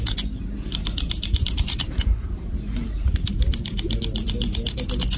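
Manual hand clippers snipping hair, a fast run of metal clicks at about ten a second as the handles are squeezed, in three bursts with short pauses between.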